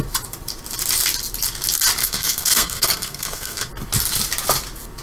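A hockey card pack wrapper being torn open and crinkled by hand. About four seconds of crackly tearing and rustling, with a few sharp snaps.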